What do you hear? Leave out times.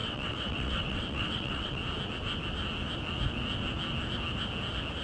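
A dense chorus of many frogs calling nonstop, a steady shrill trilling with no gaps, over a low rumble of strong wind gusting on the microphone.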